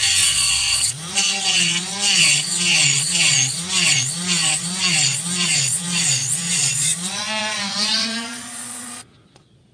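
A small handheld rotary motor tool with a cutting disc sawing through a thick plastic sprue gate on a clear canopy. Its whine wavers up and down about twice a second as the disc bites, with a cutting hiss over it. Near the end the pitch climbs as the tool runs free, then it stops shortly before the end.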